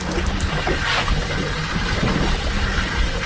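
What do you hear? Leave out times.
Wind buffeting the microphone aboard a boat on open water, a steady low rumble with a faint constant hum underneath.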